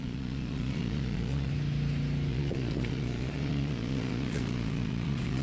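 Steady engine hum of a water pump running in the background, pumping out flooded ground. Two short clicks come about halfway through.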